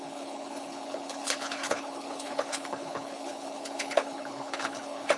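Light, scattered clicks and taps of interlocking puzzle pieces being handled and tried, over a steady machine hum.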